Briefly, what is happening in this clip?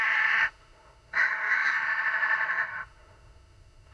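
Emperor goose calling.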